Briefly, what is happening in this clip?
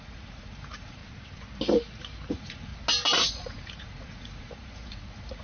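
Mostly quiet, with a few faint clicks and soft knocks.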